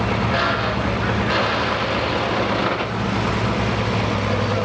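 Diesel engine of a pro stock diesel pulling truck idling at rest after its pull, a steady low drone.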